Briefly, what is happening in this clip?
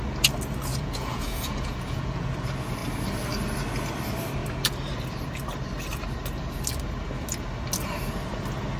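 Steady low hum of a car at idle, heard inside the cabin, with scattered small clicks and smacks of chewing and biting into a crispy fried chicken sandwich.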